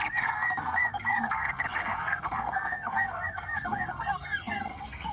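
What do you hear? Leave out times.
White-breasted waterhens calling.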